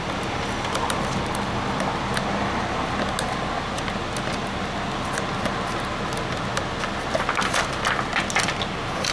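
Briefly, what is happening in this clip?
Scattered small clicks and clinks of hands handling a plastic solar charge controller, a screwdriver and a multimeter test probe at its screw terminals.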